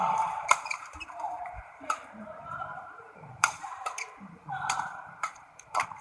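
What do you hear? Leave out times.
Badminton rally.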